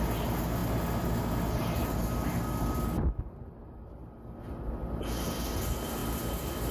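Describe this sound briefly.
Central air-conditioner condenser unit running: a steady whoosh from its fan with a low electrical hum from the compressor.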